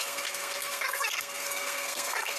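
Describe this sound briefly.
Dual-barrel hand injector for liquid soft plastic squeaking in short, irregular rising bursts as its plungers are pressed down into an aluminium swimbait mold. Under it runs a steady hum from a laundry machine.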